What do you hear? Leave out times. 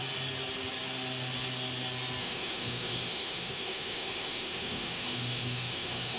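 Angle grinder cutting through the steel of a railroad spike: a loud, steady hiss of cutting over the motor's whine, which sags and wavers in pitch as the wheel bites.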